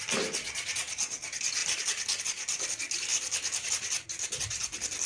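A bare hacksaw blade, held in the hand, rasping back and forth against the inside of a white plastic pipe fitting in rapid, continuous strokes, briefly pausing a little after four seconds.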